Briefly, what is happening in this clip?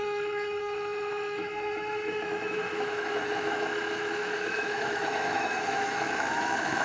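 Electric Eel Wheel 4 electric spinning wheel running.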